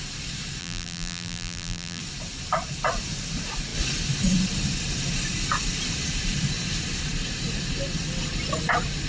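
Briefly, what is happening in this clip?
Turkey meat sizzling as it browns in a hot skillet with olive oil, a steady frying hiss.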